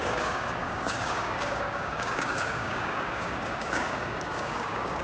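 Steady background noise of a large indoor sports hall, with a few scattered sharp taps of pickleball paddles and balls.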